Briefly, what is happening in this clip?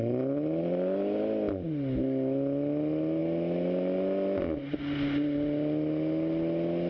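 Volkswagen Golf 5 GTI Edition 30's turbocharged four-cylinder heard at the tailpipe of a Friedrich Motorsport aftermarket exhaust with a 200-cell Zeller sports catalytic converter.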